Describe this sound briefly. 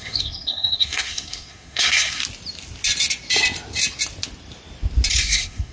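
A camp cooking pot of just-boiled water being handled on rocky ground: scattered light knocks, clinks and scrapes.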